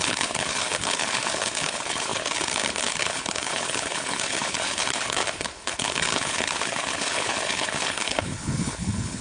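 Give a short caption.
Top Gun TG4226 Soda Fountain, a 500-gram firework fountain, burning: a steady hiss of spraying sparks with dense crackling throughout. The sound changes a few times as the effects change.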